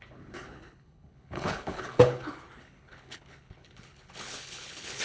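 Mashed potatoes being scraped out of a stainless steel mixing bowl with a silicone spatula and dropping into a serving bowl: soft scraping and plopping. About two seconds in there is a sharp knock as the spatula strikes the metal bowl, which rings briefly. A longer hissing scrape comes near the end.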